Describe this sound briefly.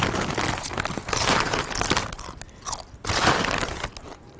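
Loud, exaggerated crunching of chips chewed from a bag, in irregular bites, with the bag rustling as it is handled.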